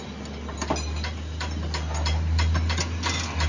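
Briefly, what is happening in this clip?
Steel lifting chains clinking and rattling in irregular sharp clicks as they are wrapped and hooked around a truck's rear axle housing for hoisting, over a steady low hum.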